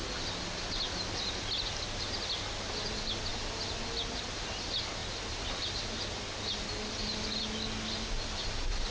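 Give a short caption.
Small songbirds chirp and sing in the background over a steady low rumble of wind on the microphone.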